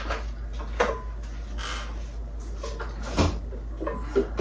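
An interior door being opened by its knob: a sharp click about a second in, a louder knock a little after three seconds, and a few lighter clicks near the end, over a steady low hum.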